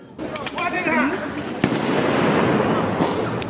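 A single sharp bang about one and a half seconds in, a blank gunshot or pyrotechnic charge in a mock battle, after a few smaller pops and a man's shout. A dense rushing noise follows it and carries on.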